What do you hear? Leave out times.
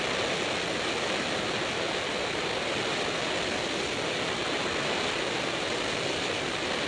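Light propeller airplane in flight: a steady rush of wind and engine and propeller noise, heard from outside the cabin.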